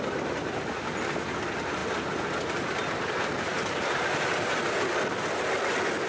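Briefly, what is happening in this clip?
Miniature ride-on train running along its track: the open passenger cars rolling with a steady rumble of wheels on the rails.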